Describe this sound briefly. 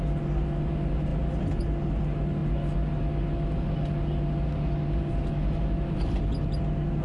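Cabin noise inside an Airbus A321 taxiing: a steady drone of the engines at taxi power and the cabin air, with a low hum and a couple of steady higher tones, and a few faint ticks.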